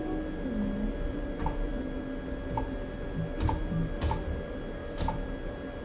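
Sharp clicks of keys and buttons on an ultrasound machine's control panel, about five of them spread over a few seconds, over a steady electrical hum.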